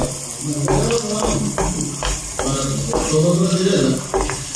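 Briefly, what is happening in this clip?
A lump of asafoetida frying in a little hot oil in a kadai: a faint, steady sizzle broken by scattered sharp pops and clicks.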